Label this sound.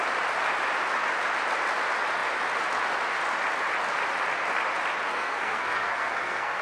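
audience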